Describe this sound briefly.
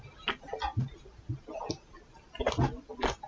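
A person chewing a mouthful of soft, moist sandwich: faint, irregular wet clicks and smacks of the mouth.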